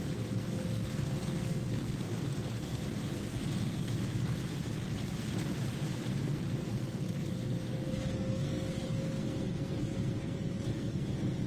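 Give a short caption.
Steady road noise inside a car driving on a rain-soaked road: engine and tyres on wet asphalt with rain on the body, plus a faint steady whine.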